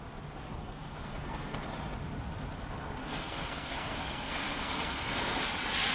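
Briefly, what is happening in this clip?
Gresley A4 Pacific steam locomotive 60019 Bittern approaching at speed.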